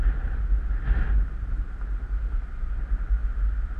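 Wind rumbling on a bike-mounted camera's microphone while cycling, with passing road traffic; a hissy noise swells a few times in the first second and a half, then settles.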